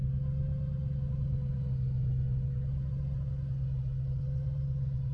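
A car engine idling steadily close by, a loud, even low hum that neither revs nor changes.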